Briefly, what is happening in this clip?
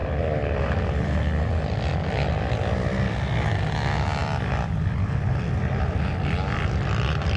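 Several racing quads (four-wheel ATVs) running hard around a dirt motocross track, their engine notes rising and falling as the riders rev through the turns and jumps.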